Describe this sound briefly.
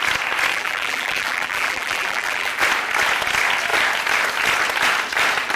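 Theatre audience applauding steadily at a curtain call.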